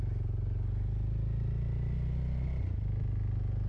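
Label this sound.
motorcycle engine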